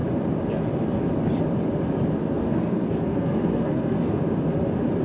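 Steady cabin roar of an Airbus A320 climbing after takeoff, heard from inside the cabin: engine and rushing-air noise at a constant level.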